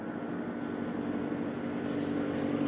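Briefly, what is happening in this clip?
Sustained instrumental chord held and swelling slowly louder, the opening of a karaoke backing track.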